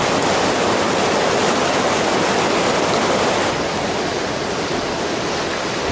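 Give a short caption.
Flood-swollen river rushing past debris, a steady noise of churning water.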